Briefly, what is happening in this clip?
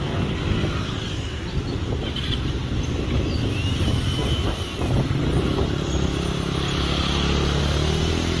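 Yellow Line monorail train passing overhead on its elevated guideway above steady road traffic.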